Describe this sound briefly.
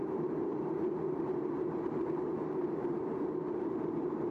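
Steady drone of an airliner cabin in cruise flight, the engine and airflow noise heard from a window seat. It holds an even, deep hum with no change.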